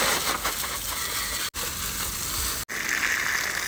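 Pressurised water spraying from a hose wand onto a motorcycle, a steady hiss with two very short gaps.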